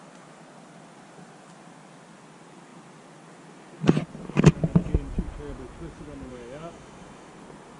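Metal rings of a ring-and-ring friction saver knocking and clacking as the throw line pulls the small ring up over the branch and it flips over and drops, a quick cluster of sharp knocks about four seconds in.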